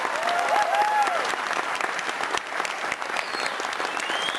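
Audience applauding, a dense steady clatter of many hands clapping, with a couple of brief rising-and-falling tones over it about half a second in and again near the end.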